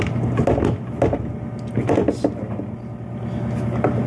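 Fingers pressing soft cookie dough flat on a metal baking pan, giving a series of short knocks and taps against the pan, most of them in the first second and a half, over a steady low hum.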